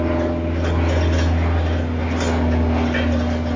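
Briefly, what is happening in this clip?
A steady low hum with light metallic clicks and ticks as a bare aftermarket wheel is handled on the car's front hub.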